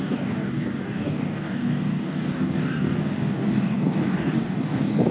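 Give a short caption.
Racing powerboat engines droning steadily as the boats run across open water, a low, even hum with a rougher wash of noise over it.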